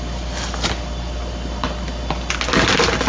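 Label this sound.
plastic bag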